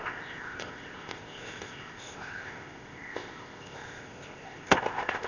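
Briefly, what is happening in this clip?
Parade-ground drill.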